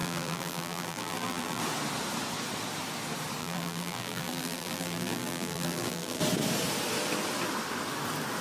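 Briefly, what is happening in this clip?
Street traffic.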